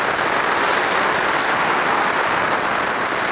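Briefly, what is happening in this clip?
Steady rush of wind over a helmet-mounted camera's microphone on a motorcycle riding at speed, with road noise blended in and no clear engine note.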